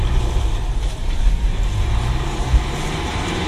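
Sailboat's inboard engine running steadily while the boat manoeuvres slowly into its berth.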